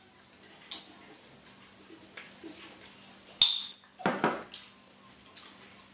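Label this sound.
spoon and bowl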